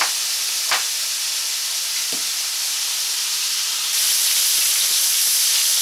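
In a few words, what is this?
knife chopping, frying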